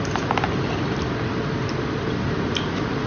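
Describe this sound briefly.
Eating sounds: a fork picking at food in a takeout tray, giving scattered small clicks and taps.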